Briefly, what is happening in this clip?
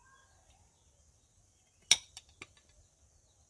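Sparse light clinks and scrapes of a knife and plate against a steel cake bowl.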